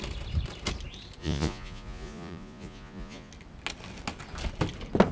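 A cardboard box being opened and its packaging handled: scattered crackles, scrapes and knocks, busiest about three and a half to four and a half seconds in.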